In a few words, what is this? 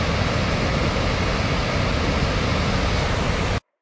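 dam spillway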